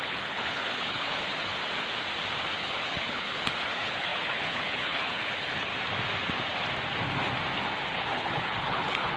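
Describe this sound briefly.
Steady rain falling on dense trees, an even hiss, with a couple of sharp drip ticks.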